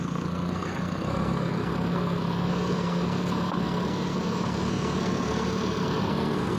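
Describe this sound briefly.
JCB backhoe loader's diesel engine running as the front loader bucket pushes into and lifts sand, the engine note shifting with the work.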